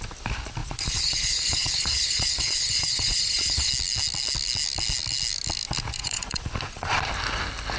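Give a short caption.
Click-and-pawl fly reel ratcheting as line runs through it, in three spells.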